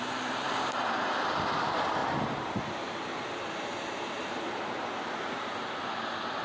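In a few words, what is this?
traffic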